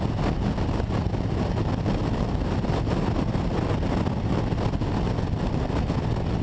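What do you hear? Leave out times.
Harley-Davidson touring motorcycle engine running steadily at highway speed, with wind rushing over the microphone.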